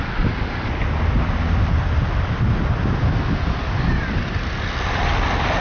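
Road traffic heard from a moving bicycle: cars running on the road alongside, under a heavy, restless low rumble of wind on the action-camera microphone.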